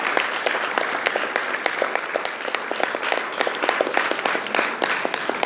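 Audience applauding, the clapping gradually thinning and getting quieter.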